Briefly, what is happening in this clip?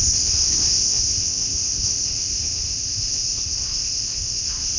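Steady chorus of summer cicadas, a continuous high-pitched shrill that doesn't let up, over a low rumble.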